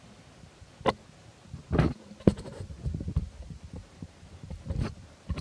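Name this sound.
thumps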